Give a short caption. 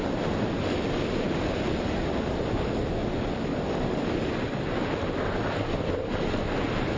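BMW E46 M3's straight-six engine running steadily under power, heard from inside the cabin while the car drifts on a wet skid pad, over a steady wash of wind and water-spray noise.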